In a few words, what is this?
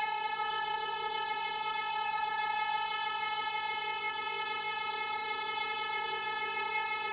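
train horn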